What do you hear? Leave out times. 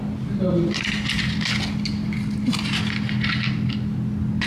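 Coins clicking and clinking as they are set down on paper bills in a cardboard pizza box, in short clusters of light clicks, over a faint steady low hum.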